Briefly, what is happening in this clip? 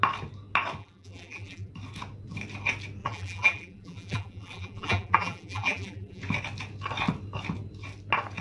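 Pestle pounding and grinding a spice paste of shallots, garlic, chilli, candlenut and other spices in a cobek mortar.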